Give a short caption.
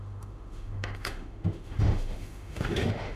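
Irregular small clicks and taps of metal parts and screws being handled while the side leg is refitted to a Xiegu X6100 radio, over a low steady hum.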